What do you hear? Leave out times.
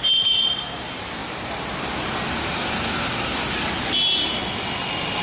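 Busy street traffic running steadily, with vehicle horns honking in short repeated beeps in several clusters.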